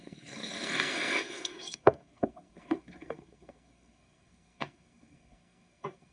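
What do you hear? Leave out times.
Glass clinking and tapping as it is handled.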